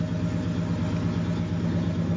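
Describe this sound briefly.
1970 Dodge D100 pickup's 318 cubic-inch V8 idling steadily.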